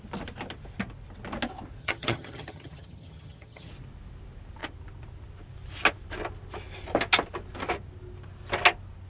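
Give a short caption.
Clicks and knocks from a Yamaha marine engine's plastic intake cover being unlatched, unscrewed and lifted off, with the air filter lifted out.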